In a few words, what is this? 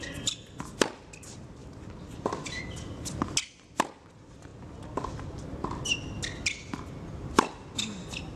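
tennis racket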